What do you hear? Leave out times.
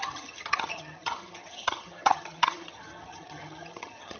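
Pickleball paddles hitting the hard plastic ball back and forth in a rally.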